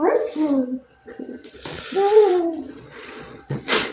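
A person's wordless voice sounds: two short hummed utterances, the first falling in pitch, the second rising and then falling, with a soft rustle between and after them.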